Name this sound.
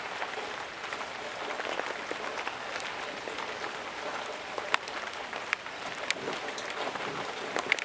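chainsaw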